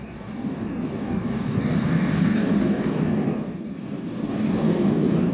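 Empty B&M roller coaster train on a test run, rushing past through the station on its track with a loud wheel rumble that swells twice, about one and a half seconds in and again around four and a half seconds in.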